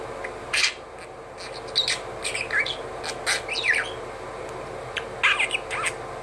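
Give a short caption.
Budgerigar mumbling and chattering: a run of quick chirps, clicks and short warbles.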